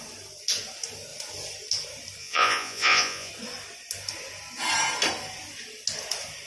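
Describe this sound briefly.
Light clinks and knocks of kitchenware being handled and set down on the counter.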